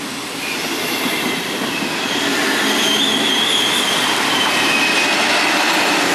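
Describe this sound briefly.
A two-car ALe 642 electric multiple unit passes over a level crossing.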